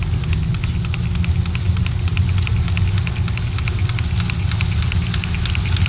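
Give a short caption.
A Bachmann Shay model locomotive and its log train run along garden-railroad track with rapid small clicks of the wheels on the rails and rail joints.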